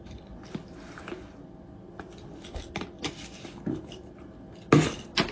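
Scattered light clicks and rustles of small objects being handled, with two sharper knocks about five seconds in.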